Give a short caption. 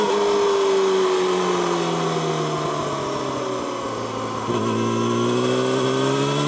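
Yamaha YZF-R6's inline-four engine through an Akrapovic megaphone slip-on exhaust, heard from the rider's seat while riding.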